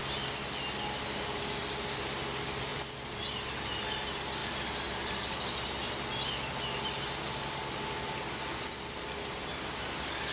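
Steady background hum with a low drone, with bird calls chirping in short high bursts every second or two over it.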